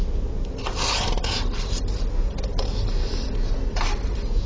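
Sheets of paper being slid and swapped on a desk, a few short rustles and scrapes of paper about a second in, around three seconds and again near the end.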